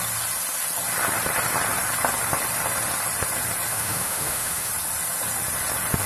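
Diced potatoes frying in hot ghee in a kadhai: a steady sizzling hiss with a few faint scattered pops.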